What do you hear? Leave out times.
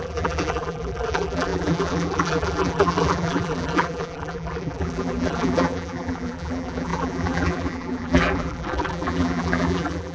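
Excavator diesel engine and hydraulics running with a steady whine, while a heavy steel machine frame is shifted over gravel with grinding, creaking and scattered knocks and cracks.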